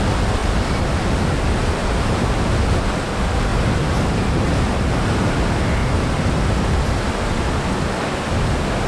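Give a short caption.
Loud, steady rushing noise, heaviest in the low end with small dips in level: wind over the microphone on the deck of a moving cruise ship.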